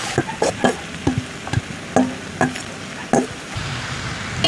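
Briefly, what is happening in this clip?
Glass noodles and river prawns being stir-fried in an aluminium wok: a steady sizzle, with sharp clicks and clanks of a metal utensil against the pan in two busy spells.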